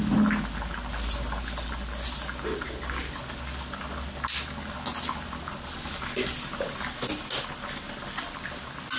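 Chicken curry in coconut milk simmering in a steel wok, the thick sauce bubbling with scattered soft pops and clicks. There are a few sharper knocks of a ladle against the wok near the start and the end.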